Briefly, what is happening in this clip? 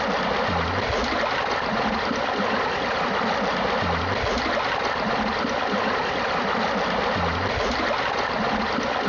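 Steady rush of flowing river water.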